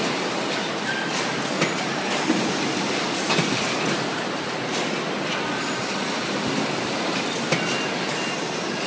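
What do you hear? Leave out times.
Low carton palletizer and its packing-line machinery running.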